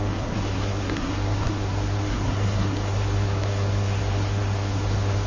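Steady low hum and hiss of an old film soundtrack, with no other sound.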